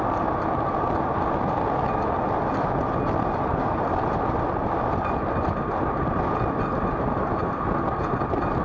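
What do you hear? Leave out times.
Steady running noise of a vehicle travelling at a constant speed: a continuous rushing drone with a steady high hum, unchanging throughout.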